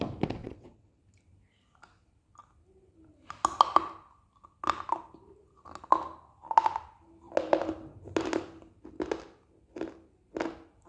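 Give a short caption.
Close-up crunchy chewing of dry edible clay chunks.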